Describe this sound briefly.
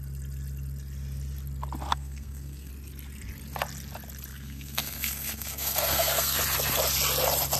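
Water trickling, with a few small clicks.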